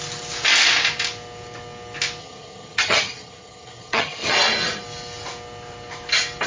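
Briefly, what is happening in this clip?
Plastic bag of small fastening hardware rustling in several short bursts as it is opened and handled.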